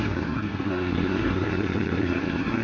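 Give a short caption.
Triumph Scrambler 1200 XC's 1200 cc parallel-twin engine pulling the bike along, heard from the rider's seat. Its note rises with the revs in each gear and dips briefly at each gear change, several times over.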